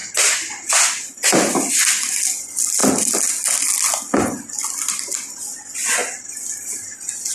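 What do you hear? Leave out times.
Irregular clicks, knocks and crinkling rustles of things being handled.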